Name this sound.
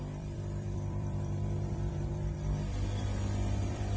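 hot air gun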